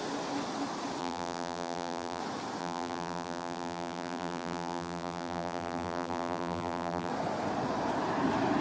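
Steady rushing noise of wind and road traffic, getting louder over the last couple of seconds as a small truck on the adjacent road draws near.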